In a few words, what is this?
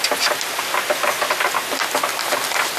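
clicking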